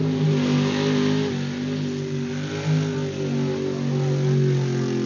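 Mud truck's engine revving hard under load as it churns through a deep mud pit, its pitch wavering up and down, with a hissing rush swelling about a second in.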